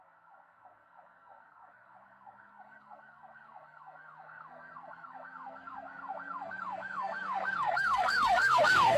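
Emergency vehicle siren in a fast yelp, about three falling sweeps a second. It grows steadily louder as it approaches, passes about nine seconds in with a drop in pitch, and then fades away.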